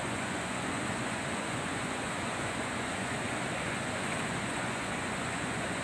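Steady rushing of flowing water: an even hiss with no breaks and no single events.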